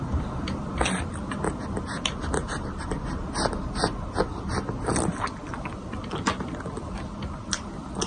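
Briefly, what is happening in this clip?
Cat eating from a ceramic bowl.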